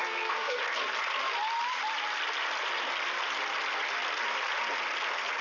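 Sitcom studio audience applauding and laughing after a punchline, as a dense, steady wash of clapping.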